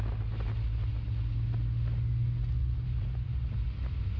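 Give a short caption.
Race car engine running hard on track.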